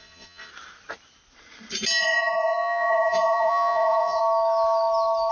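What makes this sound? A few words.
bell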